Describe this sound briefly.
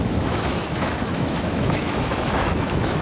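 Wind rushing over the microphone together with the hiss and scrape of skis sliding over groomed, tracked snow during a downhill run.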